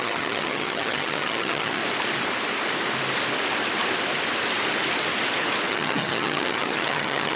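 River rapids rushing with a steady, unbroken wash of water noise. A short thump about six seconds in.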